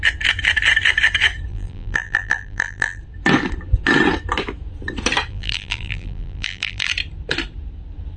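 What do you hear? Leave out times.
Toy cutting food being handled: hard plastic pieces clicking and knocking, and a wooden toy knife tapping and scraping on a wooden cutting board as the halves are cut and pulled apart. Many short sharp clicks.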